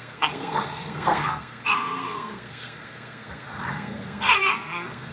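Dogs play-fighting: low, steady growling with several short, high whines and yips that fall in pitch.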